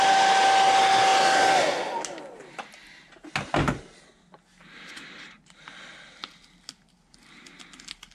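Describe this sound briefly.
Conair hair dryer blowing steadily to heat-set freshly airbrushed paint on a lure.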